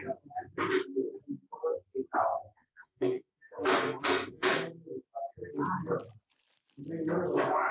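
Indistinct talking among several women, the words too unclear to make out, with a short run of laughter about four seconds in.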